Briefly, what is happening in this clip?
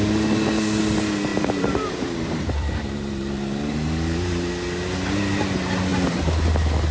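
Can-Am Maverick X3 side-by-side's turbocharged three-cylinder engine idling steadily just after starting, with two short knocks.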